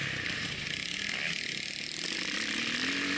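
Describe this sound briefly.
Motocross bike engine heard up close from an onboard camera, its revs climbing and dropping over and over as the rider works the throttle and gears around the track.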